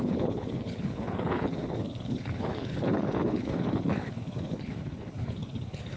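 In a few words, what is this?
wind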